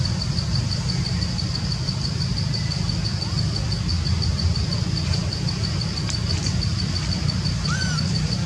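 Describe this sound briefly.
Outdoor ambience: an insect's steady, high, fast-pulsing trill runs throughout over a low rumble, with a few faint clicks and two faint short chirps.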